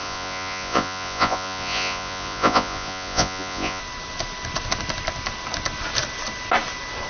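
Computer keyboard keys clicking at an irregular pace as text is deleted and typed, one click louder about six and a half seconds in, with a faint steady high tone underneath.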